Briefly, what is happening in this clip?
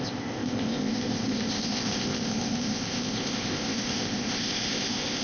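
Thick picanha steaks sizzling as they sear over hot charcoal on a yakitori grill's wire grate.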